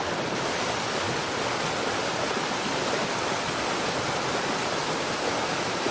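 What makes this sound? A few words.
rushing water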